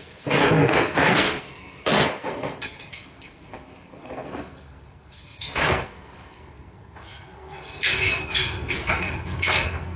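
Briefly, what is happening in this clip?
Metal clinks and knocks from a metal electrical switch box and armored MC cable being handled and fitted.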